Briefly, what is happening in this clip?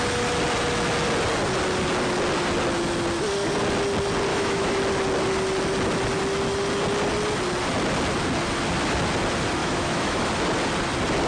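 Honda CG125's single-cylinder engine running under a heavy rush of wind and road noise on the move.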